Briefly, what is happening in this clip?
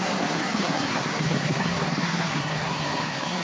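Steady outdoor background noise: a continuous hiss with a low hum under it, like distant traffic, with no distinct animal calls.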